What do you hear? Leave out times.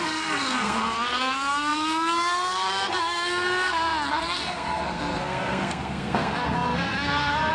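Race car engine accelerating hard and easing off repeatedly.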